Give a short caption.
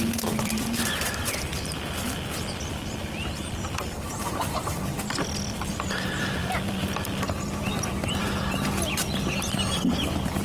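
A pony's hooves cantering on grass, an uneven patter of soft hoofbeats.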